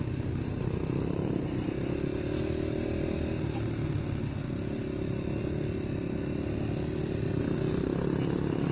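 Yamaha TT-R150 dirt bike's four-stroke single-cylinder engine running steadily, heard from on the bike, picking up a little near the end.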